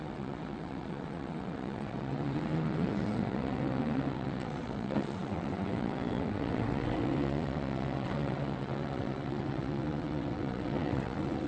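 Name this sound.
bus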